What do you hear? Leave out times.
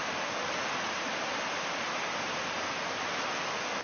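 Torrent of water rushing down a concrete dam spillway, a steady dense rush.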